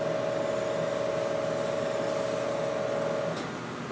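Gamma camera's detector-head drive motor running with a steady whine as the camera heads move in close to the patient, stopping about three and a half seconds in.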